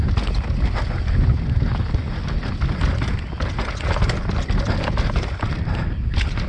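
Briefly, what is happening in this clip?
Mountain bike riding down a rooty dirt trail, heard from a camera on the bike or rider: a continuous low rumble of tyres and wind on the microphone, with frequent knocks and rattles as the bike goes over roots and bumps.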